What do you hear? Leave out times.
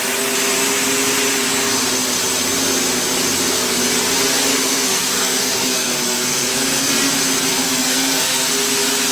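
SK450 quadcopter hovering, its four motors and propellers giving a steady buzzing hum whose pitch wavers slightly as the pilot makes small corrections.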